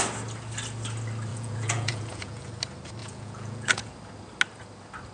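Handling noise from a bullet heater's fan assembly being set back into its sheet-metal housing: a brief scrape at the start, then a few sharp, light metallic clicks and taps.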